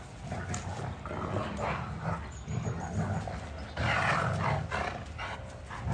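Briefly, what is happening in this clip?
Dogs, wolfdogs and a German shepherd, vocalizing in rough play in a series of short, rough bursts.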